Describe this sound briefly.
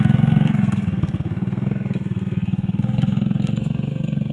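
Small motorcycle engine towing a cart trailer with passengers, running steadily in a low drone.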